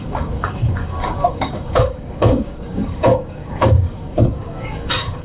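Dishes and utensils clinking and knocking at a food stall: a run of sharp, irregular clacks, some ringing briefly, over a steady background hum.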